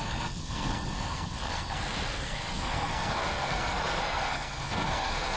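Brazing torch flame hissing steadily with a low rumble as it heats the copper joint of a filter drier while brazing rod is melted into it.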